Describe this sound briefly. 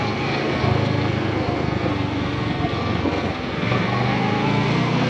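Kawasaki Versys 650's parallel-twin engine running at low revs as the motorcycle rides a gravel road, the revs rising and falling with the throttle, over a steady hiss of tyre and wind noise.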